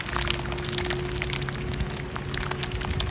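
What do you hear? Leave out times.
Pekin and Khaki Campbell ducks dabbling their bills in a shallow mud puddle: a fast, continuous wet clicking and slurping as the bills sift through water and mud.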